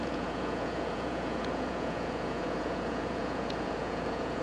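GE through-the-wall air conditioner running, heard at its outdoor grille: a steady noise with a faint hum in it.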